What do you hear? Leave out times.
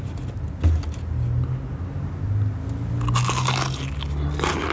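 Biting into and chewing crispy breaded fried chicken: loud crunches of the crust with steady crackly chewing.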